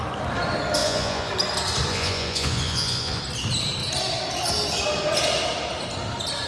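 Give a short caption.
Indoor basketball game echoing in a gym hall: ball bouncing, players moving and voices.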